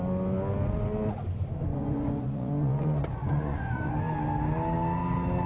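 Drift car on a circuit, its engine held at steady high revs, dipping briefly about a second in as the throttle comes off, then back on the power with tyres squealing through the slide.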